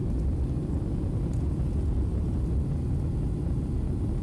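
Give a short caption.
Steady low rumble of engine and airflow noise inside a Boeing 767's cabin on final approach with the flaps extended.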